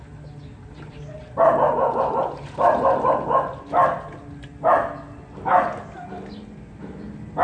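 A dog crying out in loud, pitched yelps starting about one and a half seconds in: two drawn-out cries, then short yelps about one a second.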